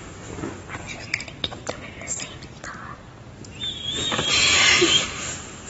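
Soft whispering about two-thirds of the way through, among faint light clicks and taps of plastic slime tubs being handled and moved.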